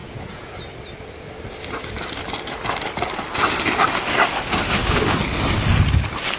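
Footsteps of a walker and golden retrievers on a concrete farm road: an irregular patter of steps and rustle that starts about one and a half seconds in and grows louder about three and a half seconds in, with a low rumble near the end. A small bird chirps faintly about half a second in.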